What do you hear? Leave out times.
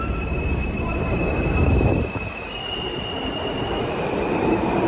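R160A-1 subway train pulling out of an underground station and gathering speed: a high electric whine from the propulsion that steps up in pitch, over the rumble of the wheels and cars.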